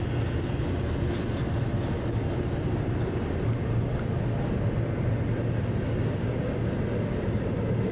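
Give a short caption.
Union Pacific double-stack container train's cars rolling past: a steady, loud rumble of steel wheels on rail.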